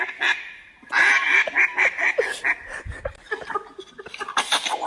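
Duck call blown in quick runs of quacks, heard over a Zoom call through a laptop speaker: a run breaks off about half a second in, and a second run of about eight quacks follows. Near the end come a few sharp noisy cracks, taken on the call for shooting.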